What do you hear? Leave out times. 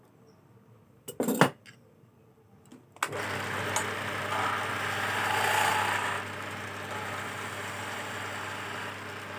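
Two sharp clicks.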